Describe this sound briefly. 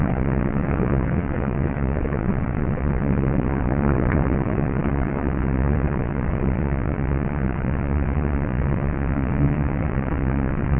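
Churning water and rising air bubbles heard from beneath the surface: a steady low rushing noise with no distinct events.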